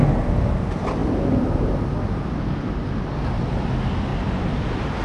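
Shallow ocean surf washing around the legs, with wind buffeting the microphone: a steady rushing noise, with one brief click about a second in.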